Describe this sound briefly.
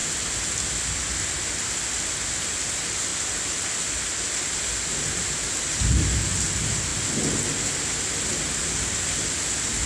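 Steady heavy rain from a thunderstorm, with thunder rumbling.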